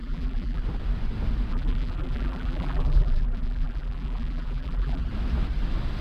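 Cabin noise inside a bus travelling in heavy rain: a steady low engine and road rumble under the hiss of tyres on the wet road and rain on the vehicle.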